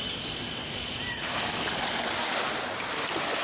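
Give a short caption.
Outdoor ambience.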